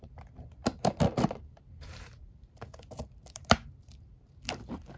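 Plastic shrink wrap on a trading-card box being slit with a knife and torn off: a run of short crinkling rips and clicks, the sharpest just before three and a half seconds in.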